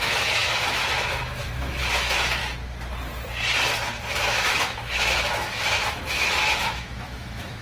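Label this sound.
RC toy vehicle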